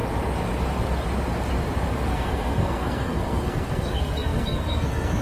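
Double-stack container freight train rolling slowly away, a low steady rumble, with a few faint bird chirps near the end.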